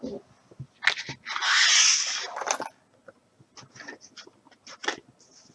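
Plastic counting tokens and a laminated exercise card being handled on a wooden table: a few light clicks, a scraping rush about one and a half seconds in that is the loudest part, then scattered soft clicks.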